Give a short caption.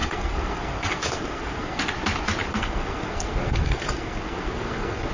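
Computer keyboard typing: irregular, scattered key clicks over a steady background hiss.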